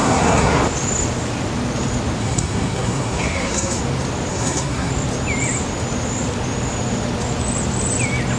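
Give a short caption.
Small songbirds calling.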